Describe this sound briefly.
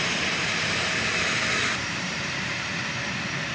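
A-10 Thunderbolt II jets' twin TF34 turbofan engines running at taxi power: a steady jet whine over a rushing roar.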